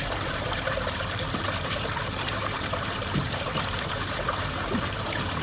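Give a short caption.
Steady trickling, pouring water in an above-ground pool.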